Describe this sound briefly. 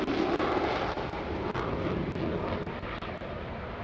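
Panavia Tornado's twin RB199 turbofans running in afterburner.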